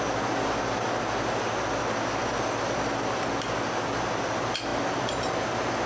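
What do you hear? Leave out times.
Steady machine hum and hiss, with a few sharp metallic clinks.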